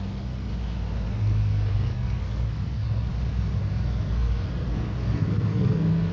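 Potato fritters sizzling as they deep-fry in hot oil, over a louder steady low rumble that swells slightly partway through.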